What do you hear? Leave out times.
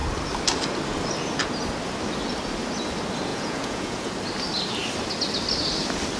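Outdoor garden ambience.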